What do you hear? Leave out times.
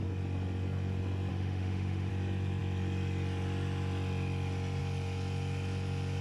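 Hidea 5 hp outboard motor running at a steady high speed, pushing an inflatable boat at full throttle, with an even, unchanging engine pitch.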